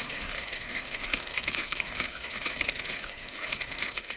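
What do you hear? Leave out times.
Spinning reel being cranked to bring in a hooked fish, with many small irregular ticks. Behind it is a steady high-pitched insect drone.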